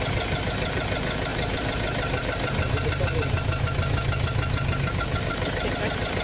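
2.2-litre diesel engine idling with a steady, rapid knock, which the mechanic puts down to the piston rings. A deeper drone strengthens for a couple of seconds midway.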